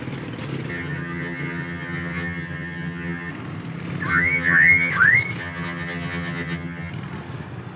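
A steady low engine hum, like a motorcycle or other small engine running nearby. About four and a half seconds in come three quick rising chirps, and a falling whistle-like sweep follows near the end.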